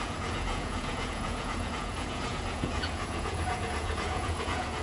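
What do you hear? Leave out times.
Golden retriever panting while it walks on a running treadmill, over the treadmill's steady low motor hum and belt noise.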